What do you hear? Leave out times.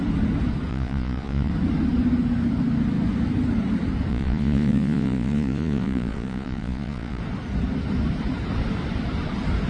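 Steady city road traffic: car and truck engines running with a constant low rumble.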